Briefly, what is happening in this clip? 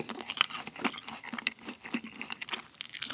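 Close-miked biting and chewing of a chocolate shell-shaped macaron, thick with chocolate cream: a steady run of small crisp crunches from the shell and wet mouth clicks.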